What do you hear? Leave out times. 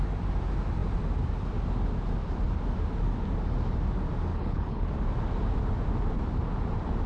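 A car driving along at steady speed: a continuous low rumble of engine and tyres on the road.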